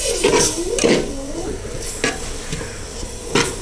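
A steel slotted spoon stirring thick masala with yogurt in a clay pot, scraping and knocking against the pot's sides several times at irregular intervals, over a faint sizzle of the masala cooking.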